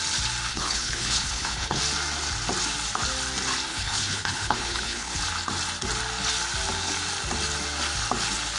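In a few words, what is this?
frying vegetables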